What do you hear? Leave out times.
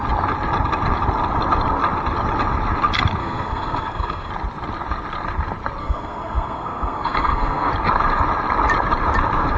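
Electric scooter ridden over a dirt trail: a steady motor whine over the rumble of tyres on dirt, with scattered small rattles and clicks from the frame.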